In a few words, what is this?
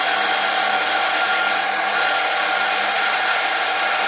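band saw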